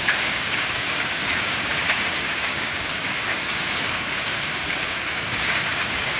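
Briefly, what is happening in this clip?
Heavy rain mixed with hail pouring down on a garden lawn: a steady dense hiss with scattered sharp ticks of hailstones striking.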